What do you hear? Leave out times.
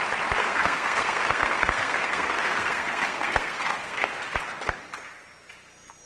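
Audience applauding.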